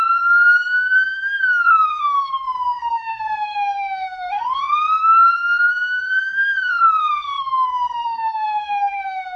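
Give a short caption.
Police siren wailing.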